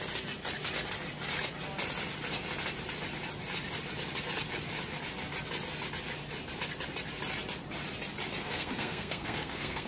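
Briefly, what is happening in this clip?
Date sorting line machine running: a steady mechanical hum and hiss, with rapid, irregular clicks and ticks all through.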